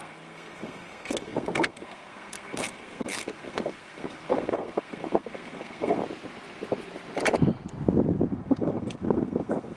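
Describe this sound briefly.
Irregular metallic clicks and clinks of hand-tool work on a brush-guard support bracket: a socket ratchet on the bracket bolts, and bolts, washers and spacers knocking against the steel bracket.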